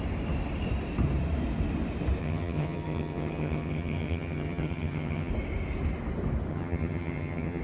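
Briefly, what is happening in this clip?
R143 subway car's traction motors howling, heard from inside the car over the steady rumble of wheels on rail.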